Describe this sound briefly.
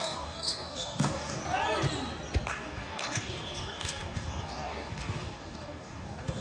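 Volleyball game in a large indoor hall: players' voices calling and chatting, with a few sharp thumps of the ball being hit or striking the court.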